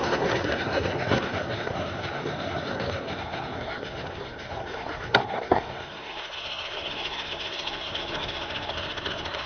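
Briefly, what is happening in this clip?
Live-steam garden-railway locomotive, a 7/8ths-scale Accucraft Edrig conversion, running with a train of small wagons: hissing steam and the clatter of little wheels on the track.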